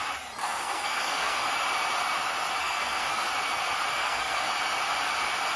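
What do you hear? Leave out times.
Camshaft polishing machine running: the cam turns between centres while a motorised belt polisher drives a narrow abrasive belt over the lobes and journals, giving a steady electric whir with a rushing hiss.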